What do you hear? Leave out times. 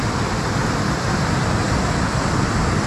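Ocean surf washing onto a beach in a steady rush, with wind buffeting the microphone.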